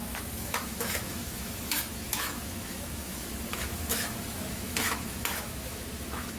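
Vegetables stir-frying in a wok: a spatula scrapes and tosses them about a dozen times, often in quick pairs, over a steady sizzle and a low rumble.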